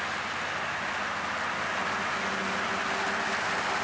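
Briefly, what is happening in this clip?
Farm tractor engines running steadily under load, with drum mowers cutting grass.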